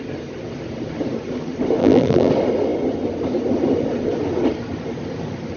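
A passenger train running at about 40 km/h, its wheels rumbling steadily on the rails and getting louder about two seconds in. A few clacks come as the train passes over the points.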